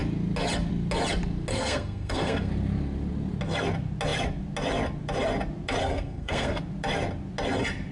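Flat file being drawn by hand across the edge of an iron axe bit clamped in a vise, rasping strokes at about two a second with a short pause partway through, sharpening the edge. A couple of sharp knocks near the end.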